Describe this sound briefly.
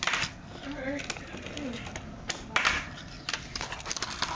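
Fingerboard clacking on a wooden tabletop: irregular small clicks and knocks of the board striking and rolling on the wood.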